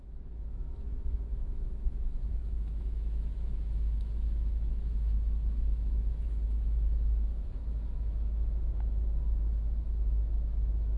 海埔路181巷, Xiangshan Dist., Hsinchu City - Fighter flight
Fighters sound, Birds sound, Binaural recordings, Sony PCM D100+ Soundman OKM II